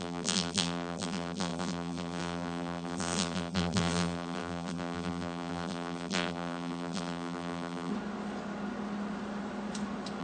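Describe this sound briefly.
Steady low hum.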